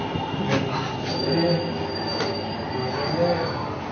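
Murmur of people's voices inside a stone stairwell, with a high, steady whistle-like tone that starts about a second in and lasts about two and a half seconds.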